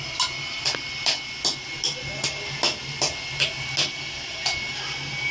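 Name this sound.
butter kneading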